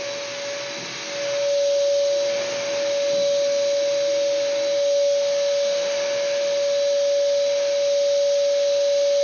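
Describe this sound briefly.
Round wall sander hooked to a dust-extraction vacuum, running steadily with a constant whine over a motor hiss.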